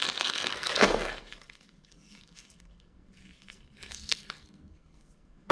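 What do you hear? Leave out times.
Packaging being unwrapped by hand: plastic, foam wrap and paper crinkling and rustling in three long bursts, with quieter handling between.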